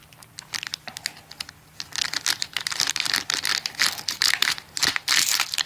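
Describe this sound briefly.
Foil Buddyfight trading-card booster pack crinkling and being torn open by hand.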